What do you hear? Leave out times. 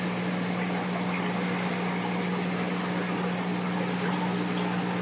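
Aquarium aeration: a bubble wall bubbling steadily over a constant low hum from the tank's pump.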